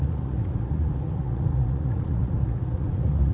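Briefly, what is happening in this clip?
A car driving on a rain-wet freeway, heard from inside the cabin.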